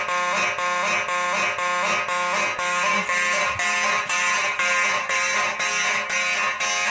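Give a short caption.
Several Simplex fire alarm horns sounding together in alarm, driven by a Simplex 4004 fire alarm control panel. They make a loud, fast, even pulsing that goes on without a break.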